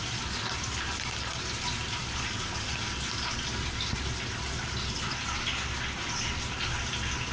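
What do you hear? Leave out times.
Steady hiss with a few faint light clicks, the handling and squeezing of a plastic sauce pouch over a glass bowl.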